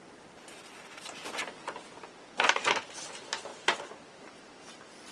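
Sheets of paper being handled and rustling, with a few short rustles: a louder one about two and a half seconds in and another about a second later.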